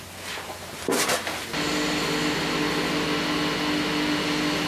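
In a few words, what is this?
motor hum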